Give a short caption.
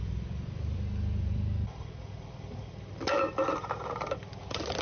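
A car tyre rolling over and crushing brittle plastic containers and packaging, which crack, crunch and snap apart in four separate spells of dense crackling, over the low rumble of the slowly moving car.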